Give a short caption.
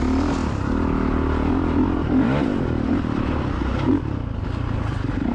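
Dirt bike engine running with the throttle rising and falling, its pitch climbing and dropping again and again as the bike is ridden along a rough dirt trail. Scattered knocks and rattles come from the bike over bumps.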